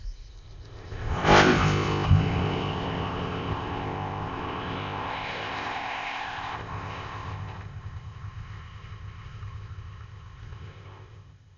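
Car engine starting with a sudden loud burst about a second in, then running with a slowly rising pitch. It drops back to a lower, steady idle that fades out near the end.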